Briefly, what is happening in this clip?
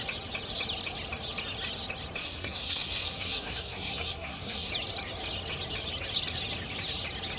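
A busy chorus of small birds chirping, many quick high notes sweeping downward and overlapping without a break, over a faint steady low background hum.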